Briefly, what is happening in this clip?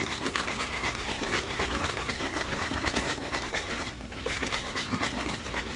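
Plastic bottle of water and powdered drink mix shaken hard by hand, the liquid sloshing and splashing inside in a fast, steady rhythm.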